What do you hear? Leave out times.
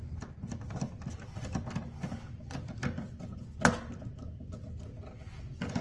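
Small clicks and taps of a hand screwdriver and socket driving screws into motorcycle plastic bodywork.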